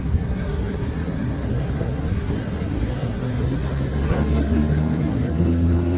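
Steady low engine-like drone, its pitch climbing slowly through the second half.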